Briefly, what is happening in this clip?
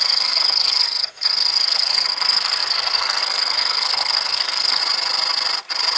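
Belt grinder running with a wooden handle block pressed against the belt.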